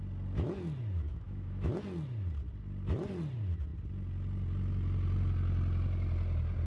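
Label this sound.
motorcycle engine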